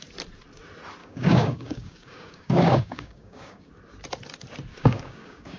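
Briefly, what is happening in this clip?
Wet cement mix being scooped off a board into a plastic bucket with a flat trowel: three scraping scoops.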